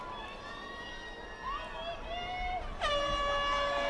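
Crowd members shouting and cheering, then an air horn blasts one steady held note about three seconds in, lasting over a second.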